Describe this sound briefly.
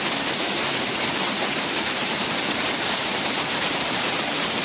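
Mountain stream rushing over rocks and small cascades: a steady, unbroken rush of water.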